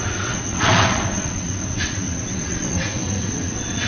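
A faint steady high-pitched whine, with a few soft brushing sounds about one, two and three seconds in.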